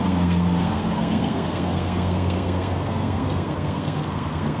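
Storm water rushing and splashing through a metal grate in a concrete drain: a steady, loud rush with a low rumble and a few small splashes.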